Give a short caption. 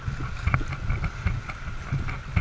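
Open canoe running whitewater rapids: rushing water with irregular splashes and low thumps of waves against the hull.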